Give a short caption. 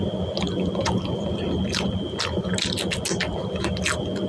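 Chewing and wet mouth sounds of someone eating rice with puti fish curry by hand, with squishing as the fingers mix rice into the gravy and many small sharp clicks throughout.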